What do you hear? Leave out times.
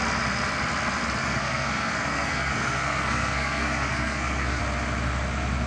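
International Harvester farm tractor with a front-end loader.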